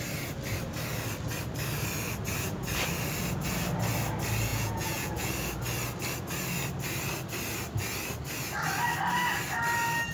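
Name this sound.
spray can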